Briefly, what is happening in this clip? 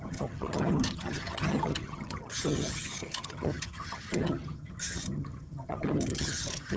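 Spinning reel working under the load of a heavy fish: gear and drag clicks, with a few short bursts of the drag giving line.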